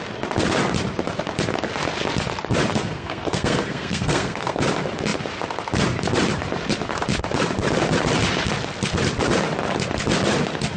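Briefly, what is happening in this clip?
Fireworks going off in a dense, unbroken barrage of overlapping bangs and crackles.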